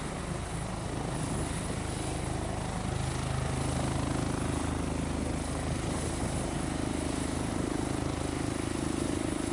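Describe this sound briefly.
Airbus H145 (EC145 T2) twin-turbine helicopter hovering low and slowly climbing: a loud, steady rotor and turbine sound with a high, steady whine above it.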